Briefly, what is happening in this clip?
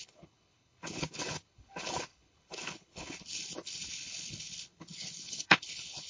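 Small resin piece being rubbed by hand on wet sandpaper.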